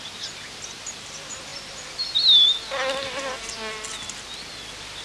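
Flies buzzing around a resting cheetah, with a short wavering buzz about three seconds in. A short high chirp comes just before it.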